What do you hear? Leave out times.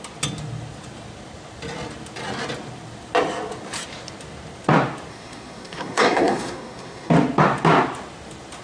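Slotted kitchen spoon clinking and knocking against the maple syrup evaporator pan while foam is skimmed off the boiling sap.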